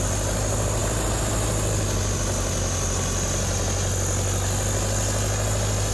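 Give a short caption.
Diesel engines of a JCB 3DX backhoe loader and a Landini DT85 4WD tractor running steadily under load as the loader tows the mud-stuck tractor on a strap, with a high thin whine held throughout.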